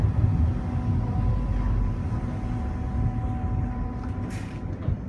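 Wuppertal Schwebebahn suspension-railway car running: a steady low rumble with a faint thin electric whine, easing down in level as the car slows. A short hiss comes about four seconds in.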